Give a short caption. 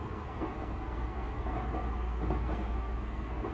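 Tokyu 5000 series electric train heard from inside a passenger car while running at speed: a steady heavy rumble, wheels clacking over rail joints at irregular intervals, and a few steady high tones over it.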